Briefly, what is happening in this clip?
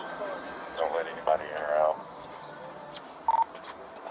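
Indistinct voices talking in the background.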